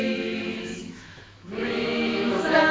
cologne, filmhaus, filmhaus choir
first performance of the cologne based filmhaus choir conducted by guido preuss - recording 01
soundmap nrw - social ambiences and topographic field recordings